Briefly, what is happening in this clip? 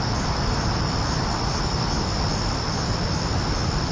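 Steady insect chorus, a constant high-pitched trill without pause.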